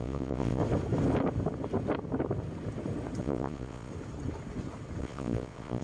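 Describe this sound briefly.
Car driving slowly over a rough gravel road, with wind buffeting the microphone held out of the window and irregular crunches and knocks of loose stones under the tyres.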